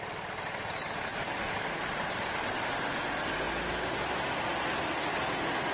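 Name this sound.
truck engine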